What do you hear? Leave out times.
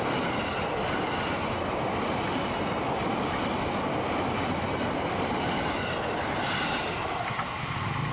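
JR 205 series electric commuter train passing at close range, its wheels running loudly along the rails.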